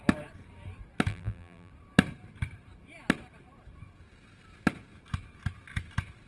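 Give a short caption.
Aerial fireworks display: shells bursting in rapid, irregular succession, dozens of sharp bangs through the whole stretch.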